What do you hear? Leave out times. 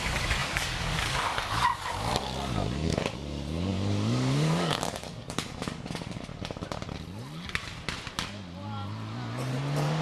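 Rally car engines at full throttle on a special stage: the pitch climbs hard through each gear and drops at the shift, several times over.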